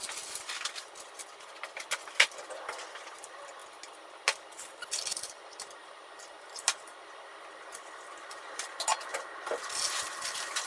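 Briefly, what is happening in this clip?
Wooden chopsticks clicking and tapping against a metal bento box and a ceramic container as food is packed in, with short rustles of food being handled between scattered sharp clicks.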